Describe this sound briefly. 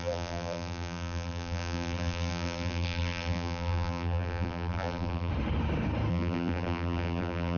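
A machine engine, most likely the boom lift's, drones steadily at a constant speed.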